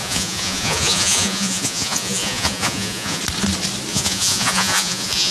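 Clip-on lapel microphone being handled and re-clipped on a shirt front: cloth rustling against the mic with a run of sharp clicks and knocks. The two loudest knocks come a little past halfway and near the end.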